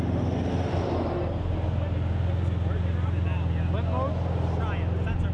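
Supercar engine idling steadily at the roadside, a continuous low, even note, with faint voices in the background.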